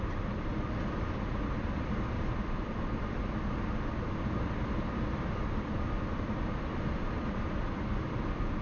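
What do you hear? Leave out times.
Cabin noise of a Boeing 777-300ER taxiing, heard from a window seat over the wing: its GE90-115B engines running at taxi power as a steady drone with a few held tones, together with the rumble of the aircraft rolling along the taxiway.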